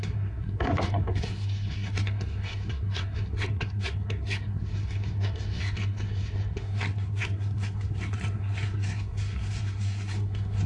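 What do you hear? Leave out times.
Disposable-gloved hands shaping raw minced beef into burger patties on parchment paper: a stream of small irregular crinkles and clicks.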